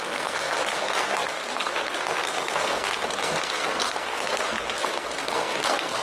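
Audience applauding: many people clapping at once in a dense, steady patter.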